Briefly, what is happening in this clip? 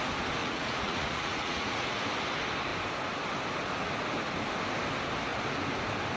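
Heavy rain pouring down, a loud, steady rushing hiss, mixed with the rolling of an electric commuter train passing close by.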